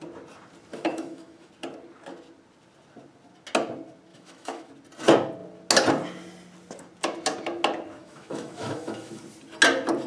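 A cotter pin being gripped and worked at in the steel auger shaft of a Honda HSS1332 snowblower: irregular metal clicks, taps and scraping as the pin is tugged, with the loudest knocks about five to six seconds in.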